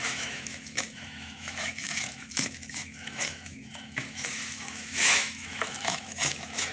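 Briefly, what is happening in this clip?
Fillet knife cutting through the flesh of a large blue catfish as the fillet is peeled back off the ribs: irregular crackly cutting and tearing strokes, over a steady low hum.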